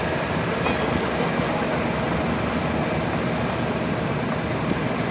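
Several vintage farm tractor engines running together at low speed, a steady mixed engine sound from the line of tractors.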